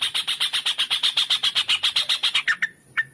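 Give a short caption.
Yellow-vented bulbul (trucukan) singing.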